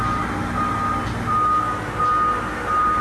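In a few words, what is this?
reversing alarm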